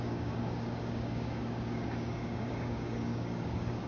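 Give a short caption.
Amtrak passenger train standing at the platform, giving off a steady, even idling hum with a low drone.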